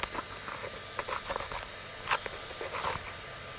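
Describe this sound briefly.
Stray cats eating from paper and plastic food wrappers on the floor.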